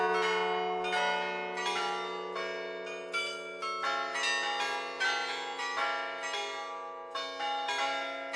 Bd Joseph Hentgès, Seclin, France - Collégiale de l'église St-Piat - Seclin
Collégiale de l'église St-Piat - Seclin (Nord)
Avec le Maître carillonneur Thomas Roeland.